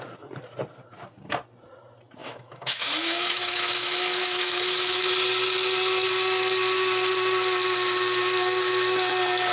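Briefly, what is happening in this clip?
Mueller electric blade coffee grinder grinding roasted coffee beans in two runs.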